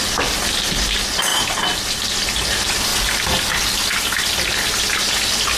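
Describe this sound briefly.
Hot oil sizzling and crackling steadily in a stainless steel pan as breaded chicken pieces fry. A few sharp metal clicks come from the skimmer against the pan.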